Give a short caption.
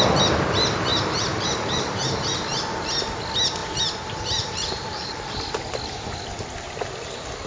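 Outdoor woodland ambience with a steady hiss that swells and fades.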